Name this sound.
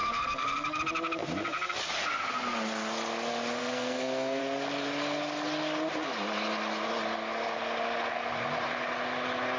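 race cars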